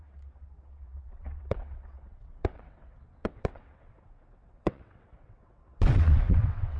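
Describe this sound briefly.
Firework shell going up and bursting. Five sharp cracks come from the small effects on its rising tail.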